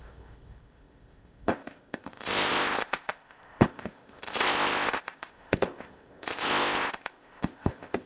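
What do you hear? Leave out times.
Fireworks going off.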